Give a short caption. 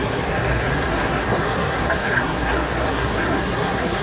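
Steady machinery and ventilation hum inside a Rubis-class nuclear attack submarine's control room during a dive.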